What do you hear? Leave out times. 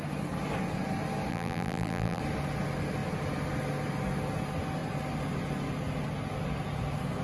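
Heavy diesel engines of a NICHIJO HTR265 rotary snowplow and a dump truck running together, a steady drone that slowly grows louder as the rotary starts loading snow.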